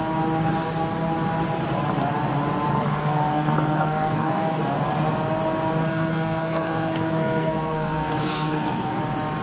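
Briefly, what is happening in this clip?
Steady, high-pitched chorus of insects, crickets or cicadas, with fainter lower drones that slowly waver in pitch, and a few faint clicks.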